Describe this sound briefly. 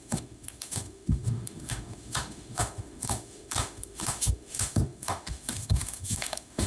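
Pink slime squeezed and kneaded by hand, making quick irregular wet clicks and pops as air pockets burst.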